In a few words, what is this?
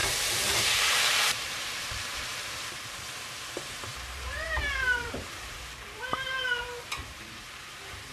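frying food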